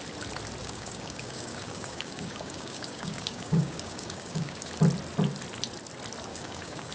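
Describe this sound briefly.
Steady rain falling into a muddy puddle and onto wet ground: an even hiss made of many small drop hits on the water.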